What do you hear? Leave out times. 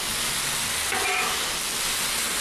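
Chicken strips sizzling on a Blackstone griddle's steel flat-top as two metal spatulas turn and pile them, a steady frying hiss.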